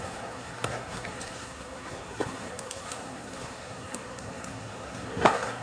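Hooves of a cantering horse on soft dirt arena footing: a few dull, scattered thuds over a steady low hum, the loudest thud about five and a half seconds in.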